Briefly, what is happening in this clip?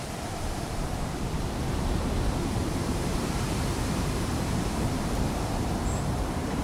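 Steady rushing wind noise from fast, low flight.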